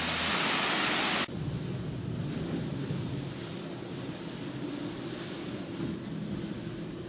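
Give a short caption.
High-pressure water jets of a D&S i5000 touch-free car wash hissing loudly as they spray a car.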